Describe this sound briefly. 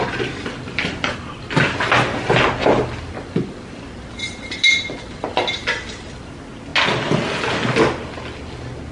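Potting mix being scooped from a plastic tub and poured into a terracotta pot: irregular gritty rustles and pours, scrapes of the scoop against the tub, and a few light knocks.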